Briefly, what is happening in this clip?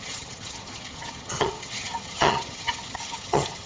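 Fried rice with shrimp and vegetables sizzling in a hot nonstick frying pan while a spatula stirs and tosses it, with irregular scrapes and knocks of the spatula against the pan over the steady sizzle.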